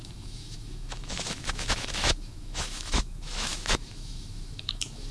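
Fingers brushing and rubbing against the ear pads of a binaural microphone, heard as a few soft swishes, with one sharp thump a little after three seconds in and light clicks near the end, over a steady low hum.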